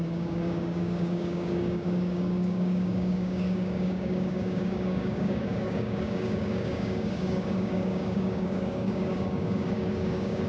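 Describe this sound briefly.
ZiU-682KR trolleybus riding, heard from inside the passenger cabin.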